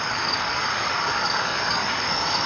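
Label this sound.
cricket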